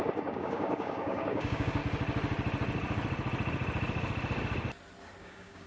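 Motorcycle engine running with a fast, even low pulse. The sound cuts off abruptly about four and a half seconds in, leaving a much quieter background.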